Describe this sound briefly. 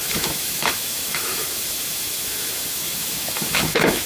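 Soft knocks and rustles of two kittens play-fighting against a fabric curtain.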